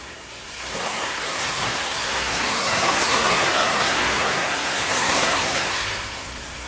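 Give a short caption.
Surf washing up a sandy beach.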